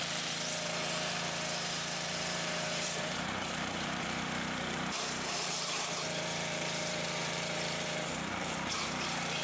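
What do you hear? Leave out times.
Gasoline pressure washer's small engine running steadily at full throttle, with the hiss of the high-pressure water jet washing acid residue and crud off a cast engine block.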